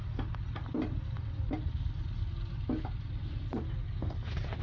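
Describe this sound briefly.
Scattered metallic clicks and knocks as parts are handled in a stripped-down engine block.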